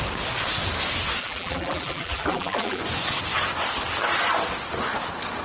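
Hand rubbing strokes over the camper box's panel wall, cleaning the surface before it is painted: a scratchy rub repeated about two to three times a second, dying away near the end.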